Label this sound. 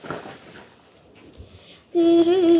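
humming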